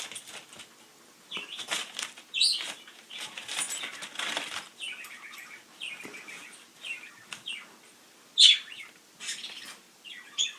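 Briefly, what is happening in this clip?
A dog sniffing and snuffling at a guinea pig, nose pressed close.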